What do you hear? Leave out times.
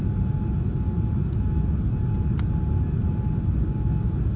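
Boeing 787-9 Dreamliner cabin noise heard from a window seat: a steady, deep roar of the jet engines and airflow during the climb after take-off, with a faint steady tone sitting above it.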